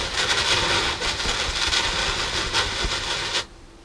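Insecticide applicator blowing treatment through a lance into a German wasp nest hidden in the roof eaves: a steady hiss that cuts off suddenly near the end.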